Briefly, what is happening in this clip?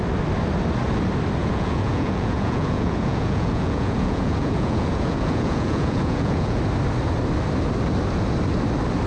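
Fountain 47 powerboat running at speed on its triple Mercury 1350 engines: a steady, even drone mixed with wind and water rushing past the hull.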